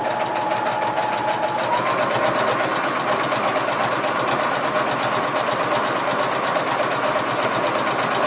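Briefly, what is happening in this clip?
Electric sewing machine stitching fast and steadily.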